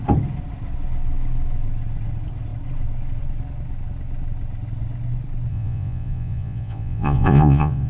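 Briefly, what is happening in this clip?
A loader's diesel engine running steadily.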